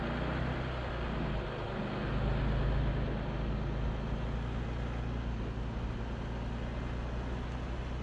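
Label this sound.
vehicle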